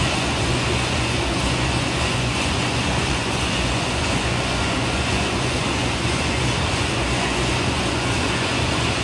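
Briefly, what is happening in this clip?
Air bike's fan whirring steadily as it is pedalled, a constant rushing noise.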